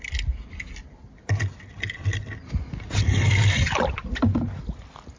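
A few clicks and a knock as a small die-cast toy car is handled, then a splash about three seconds in as the car drops into a tub of water, with some bubbling after it.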